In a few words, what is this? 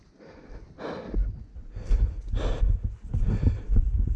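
breathing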